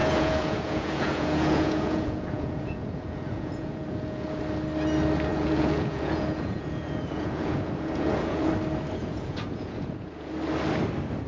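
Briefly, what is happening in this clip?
Fishing trawler's engine and deck machinery running with a steady hum, over wind buffeting the microphone and sea water washing and splashing, as the trawl net pays out over the stern into the sea.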